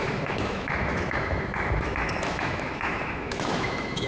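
Evenly spaced sharp claps, a little over two a second, echoing in a large sports hall. They stop about three seconds in.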